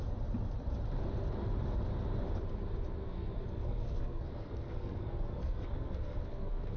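Airport coach bus driving on a highway, heard from inside the cabin: a steady low rumble of engine and road noise.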